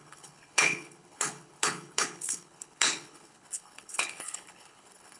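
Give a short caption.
Curved sickle-like knife chopping into whole palmyra palm fruits (nungu) on a wooden block.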